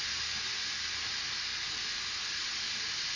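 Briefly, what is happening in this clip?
Steady, even hiss of running water in a bathtub.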